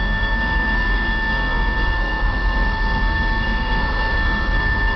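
Railroad grade-crossing warning bell ringing as a steady tone, the crossing activated for an approaching train while its gate arms lower.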